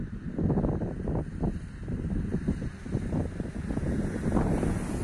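Wind buffeting the microphone in uneven gusts, a rough low rumble.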